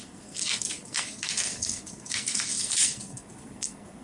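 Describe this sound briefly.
Knife peeling a crisp apple.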